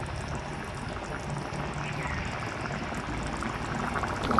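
Curry gravy bubbling at the boil in a kadai: a soft, steady bubbling.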